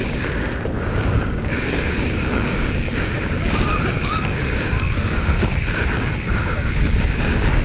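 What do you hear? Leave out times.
Commencal Meta AM mountain bike descending a dirt downhill trail: a steady rush of wind on the microphone over the rumble and clatter of the tyres and bike on rough ground.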